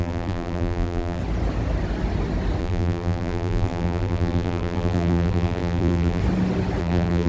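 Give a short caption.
Steady low rumble of road traffic and vehicle engines.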